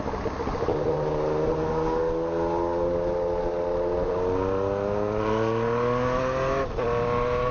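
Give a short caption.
Yamaha MT-09 with a remapped ECU, running under the rider as it pulls through the gears. The engine note climbs, drops sharply at each upshift and climbs again, several times over.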